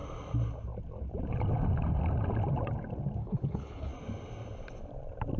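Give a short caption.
Scuba diver breathing through a regulator underwater.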